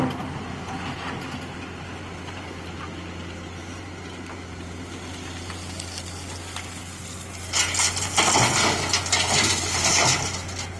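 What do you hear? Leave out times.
Komatsu hydraulic excavator engine running steadily.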